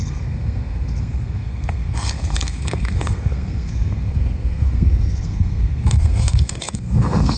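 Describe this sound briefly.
Scattered crunching and rustling clicks over a steady low rumble.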